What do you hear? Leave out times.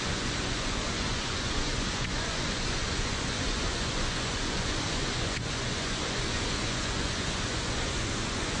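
Steady rush of the Great Falls of the Passaic River, heavy white water pouring over a rock ledge close by, heard as an even, unbroken wash of noise.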